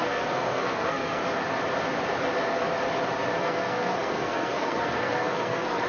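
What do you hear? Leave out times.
O scale model trains running on the layout: a steady rolling rumble of metal wheels on the track with a faint steady whine from the locomotive motors.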